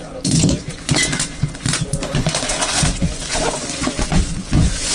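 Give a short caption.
Cardboard packaging being handled and slid open by gloved hands: scattered knocks and taps.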